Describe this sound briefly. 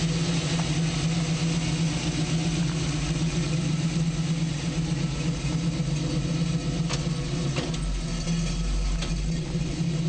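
1967 Camaro's rebuilt 350 small-block V8 idling steadily through stainless headers and dual exhaust.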